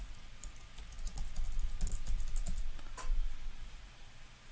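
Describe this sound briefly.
Typing on a computer keyboard: a run of uneven keystrokes.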